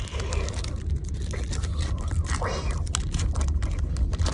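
Crinkling and rustling of a foil Pokémon card booster pack being handled: many short crackles over the steady low rumble of a car cabin on the road.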